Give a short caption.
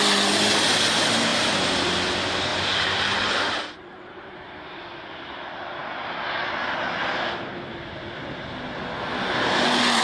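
Camouflaged Corvette C8 ZR1 prototype's twin-turbo V8 running hard as the car passes on track several times, the engine note rising and falling through the gears.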